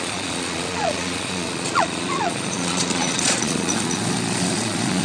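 Dogs running hard across grass, paws thudding, with a few short high falling whines or yips about a half to two seconds in, over a steady low hum.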